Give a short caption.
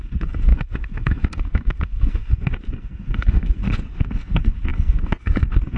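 Heavy, irregular rumble of wind and jostling on a microphone strapped to a running dog's back, with many small knocks.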